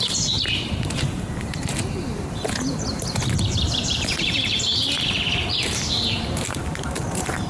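A songbird singing trilled phrases that fall in pitch, one right at the start and a longer one from about two and a half to four and a half seconds in, over a low steady rumble.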